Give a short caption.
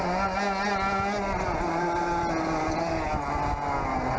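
Onboard sound of a 100cc Parilla reed-valve two-stroke kart engine revving up and down through the corners.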